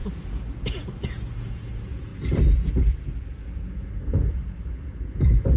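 A person coughs twice: a double cough about two seconds in and a louder one near the end, over a low steady rumble.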